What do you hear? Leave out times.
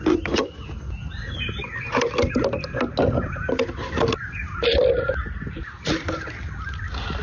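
Thin plastic drink bottle crinkling and crackling as it is cut and handled: an irregular run of sharp clicks and crackles.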